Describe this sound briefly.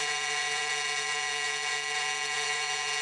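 TIG welding arc from an HTP Invertig 251 on standard, hard-switched DC pulse, giving off a loud, steady, high-pitched tone with many overtones.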